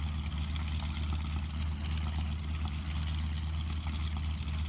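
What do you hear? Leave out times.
The nine-cylinder Pratt & Whitney R-1340 radial engine of a North American SNJ Texan trainer running steadily at low power, a deep, even drone with no change in pitch.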